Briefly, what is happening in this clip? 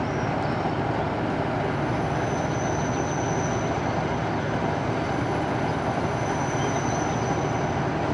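Diesel railcar's engine running as it pulls a train of coaches slowly along the platform, with the rumble of the train rolling on the track.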